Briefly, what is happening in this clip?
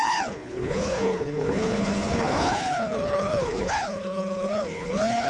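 FPV racing quadcopter's brushless motors and propellers whining, heard from the camera on the quad. The pitch keeps swooping up and down as the throttle is punched and chopped in acrobatic freestyle flying.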